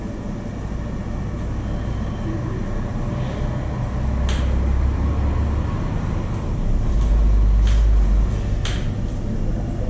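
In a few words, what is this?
rumble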